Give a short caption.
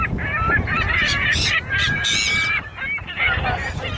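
A flock of waterbirds, gulls among them, calling over one another while being hand-fed: many overlapping harsh calls, some held briefly and some wavering, with a low wind rumble on the microphone.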